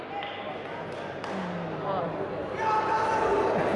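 Voices in a large sports hall: a few faint calls and a low voice near the middle, then a raised, held shout in the last second, with the hall's echo.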